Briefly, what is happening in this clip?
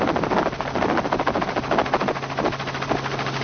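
Helicopter engine and rotor running steadily, heard from inside the cabin, with a constant low hum under the rotor noise as the helicopter comes down and settles onto a floating pontoon.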